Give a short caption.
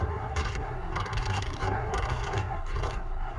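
Holden grey-motor straight-six in an open dragster, running at low speed under light throttle: a steady, loud engine note broken by a rapid, uneven crackle of exhaust pulses.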